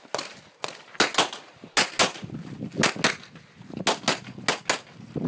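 Pistol fired in quick double taps: about five pairs of shots, the two shots of each pair a fraction of a second apart and the pairs roughly a second apart.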